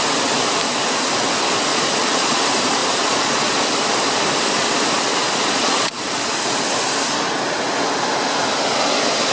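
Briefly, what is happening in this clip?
Waterfall plunging into a pool, a steady rushing of water throughout.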